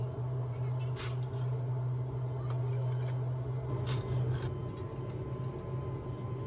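Steady, loud drone of running foundry machinery with a deep hum, which grows rougher about four and a half seconds in. Brief sharp metal noises cut through it about one and four seconds in.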